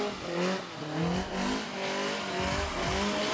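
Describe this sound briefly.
Opel Manta B drifting: its engine revs up and down again and again while the tyres squeal as they slide on the tarmac.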